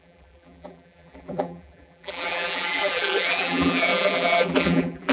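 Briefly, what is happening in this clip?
Handheld power drill run in three bursts, its motor pitch dipping and rising as the trigger is worked. Short clicks and knocks of tools sound between the runs.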